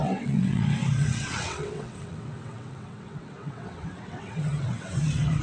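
A motor vehicle's engine running close by on a street, growing louder about half a second in and again near the end.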